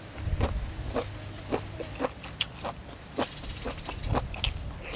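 Close-up wet, crunchy chewing of beef tripe salad: a string of sharp crunches and mouth clicks, two or three a second, unevenly spaced.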